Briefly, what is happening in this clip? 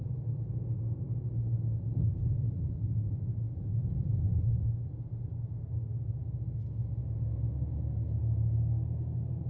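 Car cabin noise while driving: a steady low drone of engine and road noise heard from inside the car, with a few faint clicks.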